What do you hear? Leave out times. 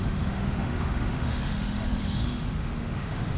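City street traffic heard from a moving pedal cyclo.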